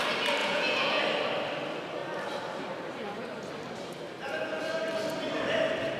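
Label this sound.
shouting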